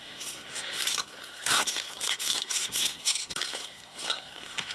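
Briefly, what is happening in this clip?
Fish being scaled and cleaned against a bonti, the curved blade fixed upright in a wooden base: a run of short, irregular scrapes and clicks as scales and flesh are rasped against the metal blade.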